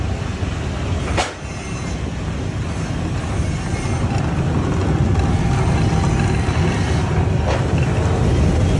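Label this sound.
flour sifter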